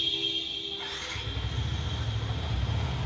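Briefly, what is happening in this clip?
Yamaha R15 V3's single-cylinder engine running at a standstill.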